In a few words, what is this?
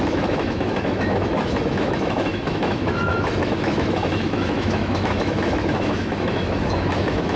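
freight train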